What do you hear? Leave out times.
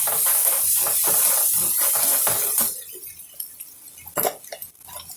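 A perforated steel spoon stirs and scrapes a masala paste frying in oil in a steel kadhai.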